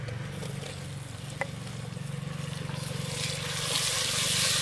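Chopped tomatoes and green chillies hitting hot ghee in a clay pot and being stirred with a wooden spoon; the sizzle swells loud about three seconds in. A steady low hum runs underneath.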